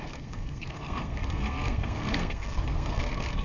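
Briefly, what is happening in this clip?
Wind rumbling on the microphone aboard a small boat at sea, with water sloshing and scattered light knocks and clicks while a trap line is hauled in by hand.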